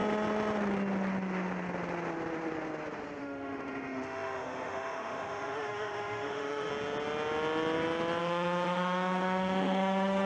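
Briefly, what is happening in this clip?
TKM two-stroke kart engine heard from onboard in a race.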